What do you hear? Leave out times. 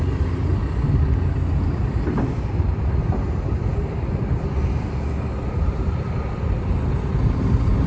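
2020 Case CX210D excavator's diesel engine running, working the hydraulics as the boom, arm and bucket move.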